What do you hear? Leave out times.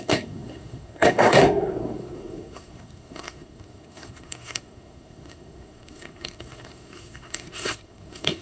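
Slime being handled and mixed by hand: scattered clicks and pops.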